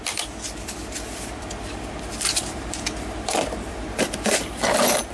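Small steel drill bits clinking and rattling against each other in a plastic tub as they are handled: a run of sharp, irregular metallic clicks, the loudest about three and a half and five seconds in.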